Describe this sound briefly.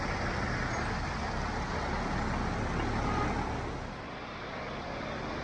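Road traffic at a city intersection.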